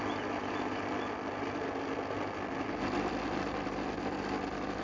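Electric juicer-mixer grinder motor running steadily at speed, its blades grinding raw boneless chicken with bread and spices into a mince.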